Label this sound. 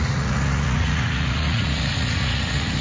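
garden tractor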